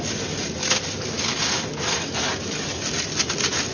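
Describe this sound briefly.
Dry, dusty cement shapes crushed and crumbled by hand: dense, irregular crackling crunches with crumbs and grit spilling.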